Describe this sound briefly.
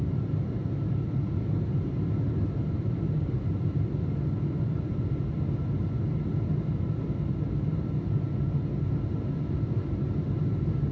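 Cabin noise of a Boeing 777-200 descending on approach, heard from a window seat over the wing: a steady low rumble of airflow and jet engines, with a faint steady whine above it.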